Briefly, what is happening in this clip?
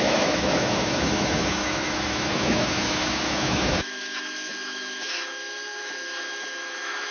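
Pressure washer rinsing the foam off a truck's aluminum wheel and tire.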